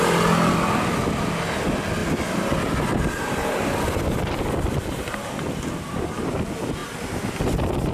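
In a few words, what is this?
engine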